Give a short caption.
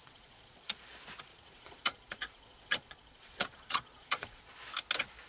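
Irregular sharp metal clicks and short scrapes as two thin screwdrivers are pushed and worked in the release holes of a car radio head unit, prodding the unit's plastic fascia and hidden retaining catches to unlatch it.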